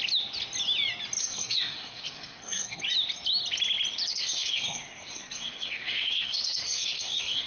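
Several songbirds singing at once, a dense chorus of high chirps and whistled phrases overlapping without a break.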